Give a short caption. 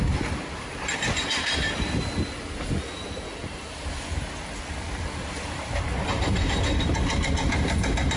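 Steady low rumble of road and engine noise from a car driving slowly, heard from inside the cabin.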